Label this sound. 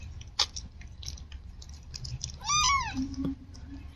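kitten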